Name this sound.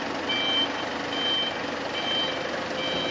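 forklift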